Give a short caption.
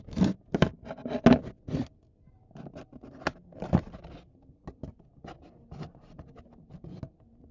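Cardboard box and clear plastic toy packaging being handled, scraped and cut open by hand: bursts of scraping, crinkling and tearing, with quieter stretches of lighter handling in between.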